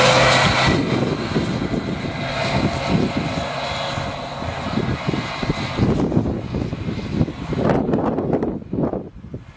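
Double-decker bus's diesel engine loud as the bus passes close, dropping off sharply about half a second in as it pulls away up the lane. After that a lower rumble continues, with uneven gusts of wind on the microphone that grow choppier toward the end.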